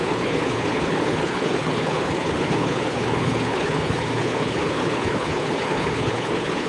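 Minced mutton frying in a metal kadai with chopped onion, green chilli and herbs: a steady sizzle, with a light knock just after the start.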